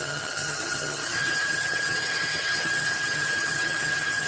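Electric stand mixer with a wire whip running at high speed, beating whipped eggs for a sponge cake to mix in coffee extract. A steady motor whine that steps up slightly in pitch about a second in.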